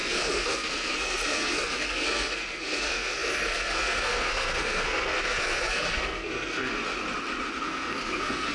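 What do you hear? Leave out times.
Steady scraping rush of a snowkiter gliding over icy spring slush, with wind buffeting the microphone.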